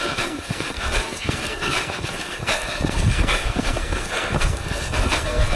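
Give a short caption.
Footsteps of a group of walkers on a stony dirt path, many uneven steps.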